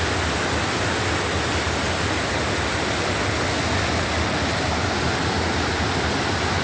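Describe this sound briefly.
Waterfall cascading down a rock chute into churning whitewater: a loud, steady rush of water.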